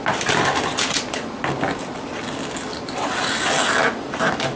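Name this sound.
paint spreading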